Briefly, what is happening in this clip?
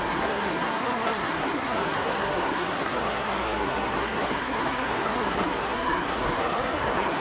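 Steady rush of the Salmon River's current flowing over its bed.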